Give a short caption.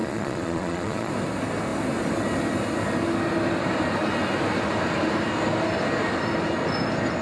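JCB backhoe loader's diesel engine running steadily as it works.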